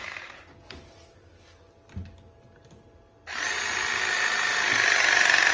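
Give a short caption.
Electric Rothenberger press tool running through two press cycles, crimping a brass fitting onto PER pipe.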